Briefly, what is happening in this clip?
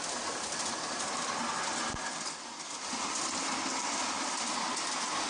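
Model 44-tonner diesel locomotive running downhill around a track helix with a string of freight cars: a steady motor and gear whine over fast clicking of the wheels across the rail joints.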